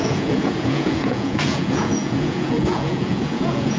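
Steady low mechanical rumble of workshop machinery, with a few sharp metallic clicks.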